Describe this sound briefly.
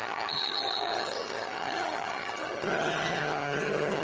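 A basketball being dribbled and bounced on a hardwood gym floor during live play, mixed with indistinct shouting voices echoing in a large gym.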